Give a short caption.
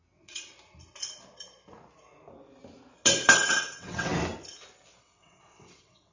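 Metal clinking and clattering as a steel electrical junction box is taken down from the ceiling and handled: scattered light clinks.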